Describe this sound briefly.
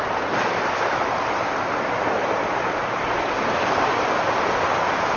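Rushing wash of water, the waves thrown up by fast-moving boats.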